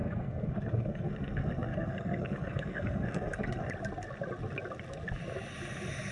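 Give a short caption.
Underwater ambience, a steady low rumble.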